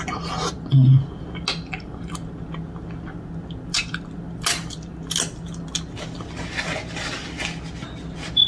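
Close-up mouth sounds of someone chewing a bite of food, with several sharp wet clicks and smacks between about one and a half and five and a half seconds in. A brief low hum comes about a second in.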